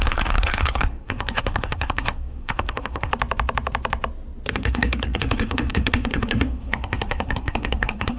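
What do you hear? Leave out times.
Fast typing on a mechanical keyboard with stock, unlubricated Akko V3 Cream Yellow linear switches: dense runs of keystrokes.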